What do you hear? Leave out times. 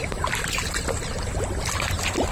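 Bare feet wading through shallow river water and soft mud: irregular splashing, sloshing steps.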